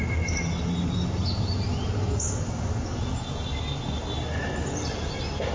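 Outdoor ambience: a steady low rumble with scattered short, high bird chirps.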